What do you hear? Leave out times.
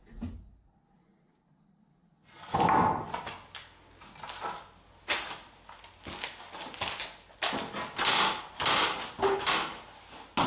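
A few faint taps.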